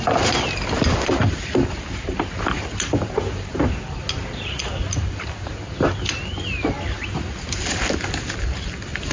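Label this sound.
backpack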